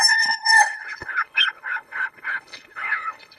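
Rooster crowing: one long, held call that ends about half a second in, followed by a quick run of short clucking calls, about four a second.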